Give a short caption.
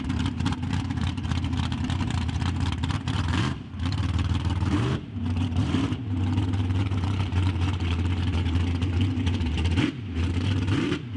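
Mega truck engine running hard, its pitch rising and falling.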